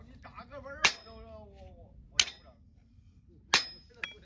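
Farrier's hammer striking the nailed-on steel shoe of a donkey's hoof: three sharp metallic clangs about a second and a half apart, each with a brief ring, then a lighter tap.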